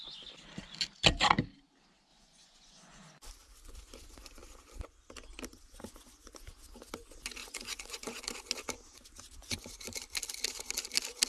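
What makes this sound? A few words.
hand tools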